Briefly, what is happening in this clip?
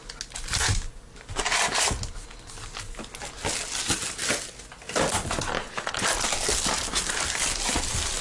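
A sealed trading-card box being torn open and its wrapped card packs handled: irregular tearing, rustling and crinkling of wrapper and cardboard.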